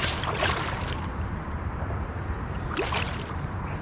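A large flathead catfish splashing at the surface beside the boat while being fought toward the landing net. There is a burst of splashing at the start and another about three seconds in, over a steady low rumble.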